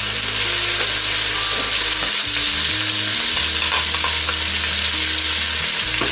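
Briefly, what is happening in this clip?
Sausage, bell peppers and artichoke hearts sizzling steadily in the stainless inner pot of an electric pressure cooker on its sauté setting. They are stirred with a wooden spoon, with a few light knocks.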